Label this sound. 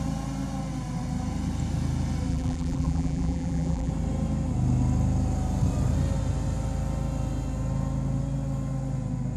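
loader engine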